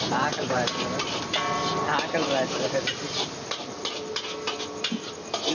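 Metal spatula repeatedly scraping and knocking against a large wok as egg bhurji (spiced scrambled eggs) is stirred over a high gas flame, with the eggs sizzling in the oil throughout.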